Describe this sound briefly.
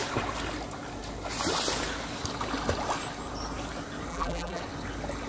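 Soft splashing and lapping of water from a swimmer's head-up breaststroke, over a steady low outdoor rumble.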